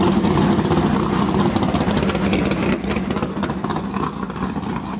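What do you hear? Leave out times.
Rat rod's exposed V8 engine running through open headers at low speed.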